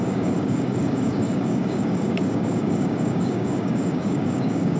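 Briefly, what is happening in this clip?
Steady rush of a flowing river, with an insect trilling continuously in a high, rapidly pulsing tone above it.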